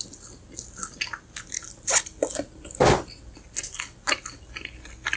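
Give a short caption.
Close-up eating of a spicy chicken wing: biting and chewing with scattered crisp crunches and mouth clicks.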